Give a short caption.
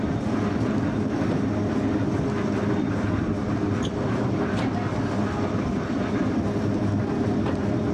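British Rail Class 11 diesel shunter running steadily under power, its engine giving a constant hum, with the rumble of the slowly rolling brake van and scattered clicks and knocks from wheels and couplings.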